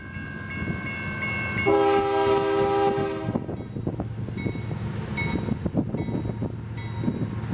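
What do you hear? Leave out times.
Freight diesel locomotive approaching with a steady low engine rumble. Its air horn sounds two long blasts.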